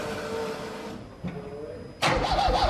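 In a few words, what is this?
rally car engine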